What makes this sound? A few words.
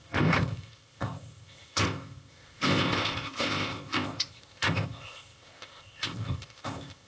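knocking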